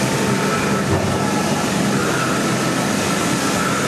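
Steady rumble and hiss as the roundhouse turntable turns with the LMS 3F "Jinty" 0-6-0 tank engine on it, steam hissing from the locomotive.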